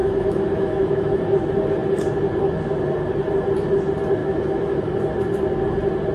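Steady mechanical hum holding several fixed pitches, with a few faint soft ticks.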